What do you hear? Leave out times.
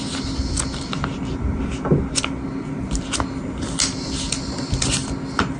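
Paper instruction and warranty leaflets being handled and leafed through: faint rustling with scattered light snaps and taps.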